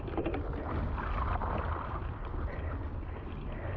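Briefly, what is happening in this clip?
Cyclocross bike riding through mud, with a steady rumble of wind on the bike-mounted camera's microphone over the noise of the tyres in the mud.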